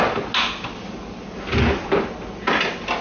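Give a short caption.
Clicks and knocks of a bread machine being opened by hand.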